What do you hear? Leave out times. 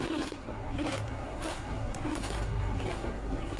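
Close-miked chewing and eating of rice noodles from a bowl of spicy pork noodle soup, with many small wet clicks.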